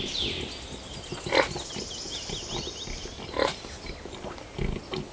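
A domestic truffle pig snuffling and grunting as it roots nose-first in forest soil, with short louder grunts about one and a half and three and a half seconds in.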